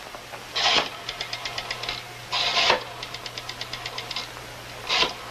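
Rotary telephone dial being turned: three times the dial is wound round with a short ratcheting rasp, and each time it spins back with a quick, even run of clicks as it pulses out the digit.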